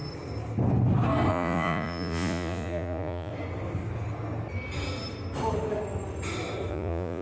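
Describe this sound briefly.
Gym noise during a heavy set on a plate-loaded chest press machine.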